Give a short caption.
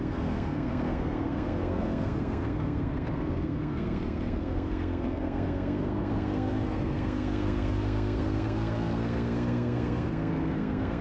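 Honda CRF450RL single-cylinder four-stroke dual-sport motorcycle engine running under load, heard from on the bike, its pitch rising and falling with throttle and gear changes, with a few brief dips in revs.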